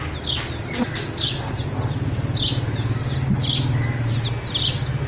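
Bird calling: short, downward-sweeping chirps repeated every second or so, over a steady low hum.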